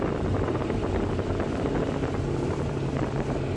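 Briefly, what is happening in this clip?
Honda S2000's F22C 2.2-litre four-cylinder engine, fitted with an aftermarket intake and header, pulling hard on track as heard inside the cabin.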